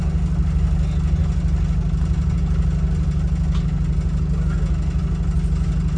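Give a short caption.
Diesel train engine idling with a steady low hum.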